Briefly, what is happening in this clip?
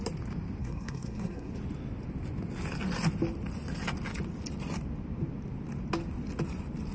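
Pit bull-type dog gnawing and tugging at an old car tyre: scattered crunches, scrapes and clicks of teeth and paws on the rubber, over a steady low background.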